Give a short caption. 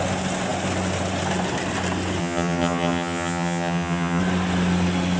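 Kubota DC70 rice combine harvester running as it cuts and threshes rice: a steady diesel engine hum over a wide hiss of machinery.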